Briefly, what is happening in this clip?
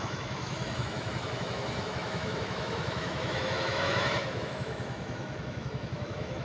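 Log-laden truck running through a hairpin bend.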